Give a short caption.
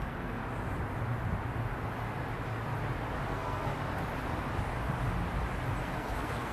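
Honey bees buzzing in a mass from an open hive: a steady low hum that grows slightly louder as a bee-covered frame is lifted out.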